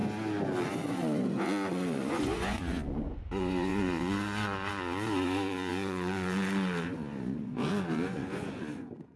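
Dirt bike engine revving up and down as it is ridden, its pitch rising and falling with the throttle, dropping out briefly twice and fading near the end.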